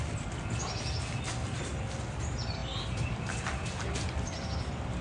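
Wolfdogs and a German shepherd at play: faint scuffling and a few short, high squeaky calls over a steady low rumble.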